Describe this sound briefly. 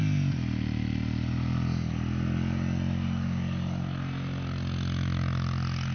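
ATV engine running hard as the quad spins donuts on snow.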